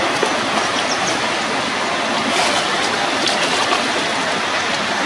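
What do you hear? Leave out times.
Steady outdoor background hiss with a few faint clicks scattered through it.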